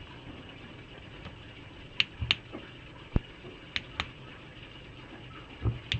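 Clicky tail switch of a Convoy S3 flashlight pressed and released three times, each press a pair of sharp clicks about a quarter second apart, with a dull knock from handling between them.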